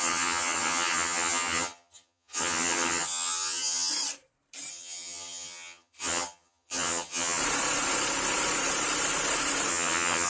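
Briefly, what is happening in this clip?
Topshark TS-PW1 18 V cordless impact wrench, fitted with a screwdriver bit, driving a screw into a pine block: the tool runs and hammers rapidly in several long runs.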